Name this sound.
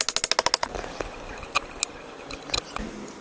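clicking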